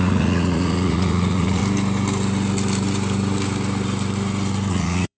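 Walk-behind gas lawn mower engine running steadily, cut off abruptly near the end.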